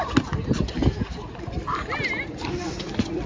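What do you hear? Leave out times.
Players shouting and calling out from across a hard court, with scattered thuds of feet and ball during play.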